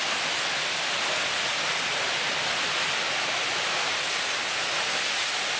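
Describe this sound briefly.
Whitewater of the Eisbach river's standing surf wave rushing loudly and steadily, with no breaks.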